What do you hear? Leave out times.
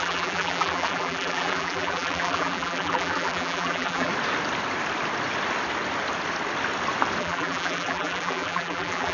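Steady rush of a shallow river running over stones and gravel.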